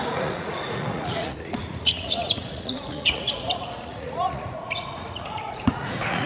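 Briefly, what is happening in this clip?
Live gym sound from a basketball game: a basketball bouncing on a hardwood court among players' and spectators' voices echoing in a large hall.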